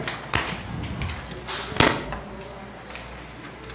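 Two sharp knocks picked up by a desk microphone, a lighter one about half a second in and a louder one about two seconds in, then quiet room sound.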